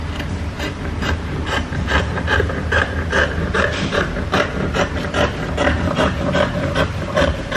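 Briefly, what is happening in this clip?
Scissors snipping through a sheet of soft packaging foam.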